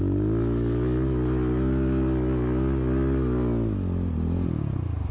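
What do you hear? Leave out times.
Off-road motorcycle engine heard from the rider's seat while under way.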